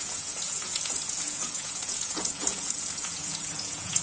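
Sliced onions and green chillies sizzling steadily in hot oil in a kadai on high flame, with a metal spatula scraping and ticking against the pan now and then as they are stirred.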